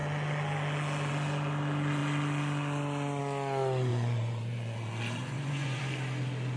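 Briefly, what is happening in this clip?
A propeller airplane's engine making low, fast passes. Each pass is a steady drone that drops sharply in pitch as the plane goes by.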